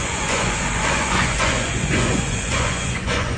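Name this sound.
steam locomotive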